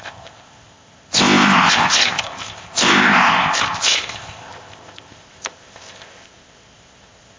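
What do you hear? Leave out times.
Three shotgun shots at wild turkeys.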